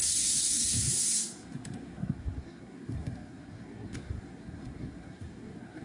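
A loud steady hiss of unknown source cuts off abruptly about one and a half seconds in. Faint, irregular computer-keyboard clicks follow as numbers are typed.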